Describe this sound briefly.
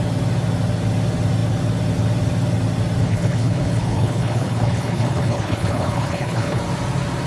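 Diesel bus engine running steadily at highway speed, heard from inside the driver's cab, with two brief breaks in the sound.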